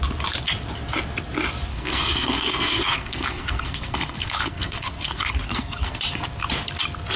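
Close-up mouth sounds of a man eating grilled pig intestine with his hands: wet smacking and sharp clicking as he chews and sucks on it, with a longer slurp about one and a half seconds in.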